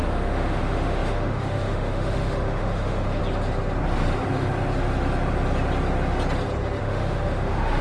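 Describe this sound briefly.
Truck engine running steadily, powering the hydraulics of an Amco Veba knuckle-boom crane while the boom is worked by remote control.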